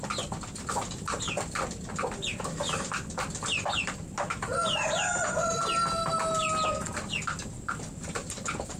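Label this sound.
rooster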